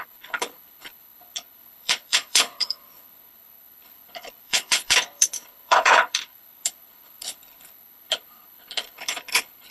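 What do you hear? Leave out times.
An old draw knife and other metal pieces being handled, picked up and set down on a wooden work surface: irregular clanks, clinks and knocks, some ringing briefly.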